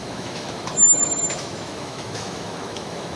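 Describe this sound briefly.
Rock wool sandwich panel production line running with a steady machine noise.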